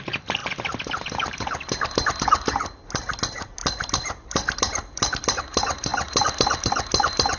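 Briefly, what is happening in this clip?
SH-02 flame-licker (vacuum) model engine running fast, with a rapid, even chuffing and clatter as it gulps the flame into its cylinder on each stroke.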